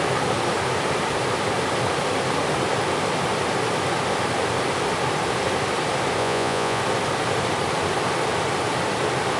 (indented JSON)
{
  "title": "五峰旗瀑布, 礁溪鄉Yilan County - Waterfalls and Stream",
  "date": "2016-12-07 10:14:00",
  "description": "Waterfalls and Stream\nZoom H2n MS+ XY",
  "latitude": "24.83",
  "longitude": "121.75",
  "timezone": "GMT+1"
}